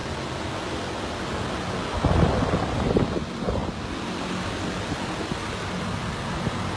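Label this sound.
car engine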